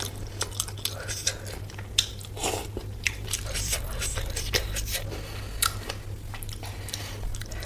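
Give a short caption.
Close-miked mouth sounds of someone chewing soft, wet spicy pea curry and samosa.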